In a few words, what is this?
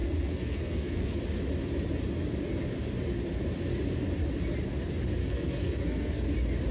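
freight train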